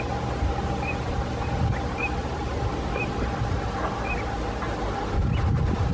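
Eurasian teal drakes giving short, high whistled 'krick' calls about once a second, faint over a low wind rumble. Wind buffets the microphone near the end.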